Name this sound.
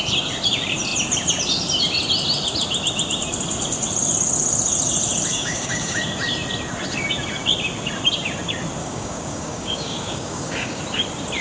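forest ambience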